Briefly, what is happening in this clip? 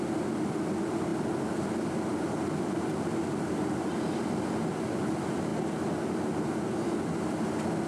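Steady cabin noise inside a Boeing 747 airliner in flight: an even rush of airflow and engine drone, heaviest in the low range.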